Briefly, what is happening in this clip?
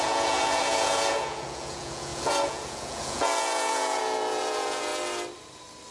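Norfolk Southern SD70ACe diesel locomotive's multi-chime air horn blowing over the rumble of a passing freight train.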